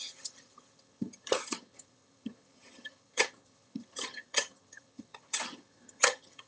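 A tape runner laying adhesive strips on a small square of cardstock: a string of short, faint rasps and clicks at irregular spacing, along with paper sliding on the desk.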